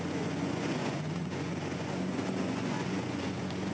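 Off-road 4x4 engine running steadily under load, heard from inside the cab while fording water, with small rises and falls in pitch.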